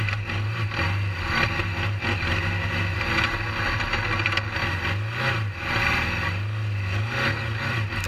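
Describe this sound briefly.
Motorcycle engine running hard as the bike is ridden over a dirt track, its note rising and falling with the throttle.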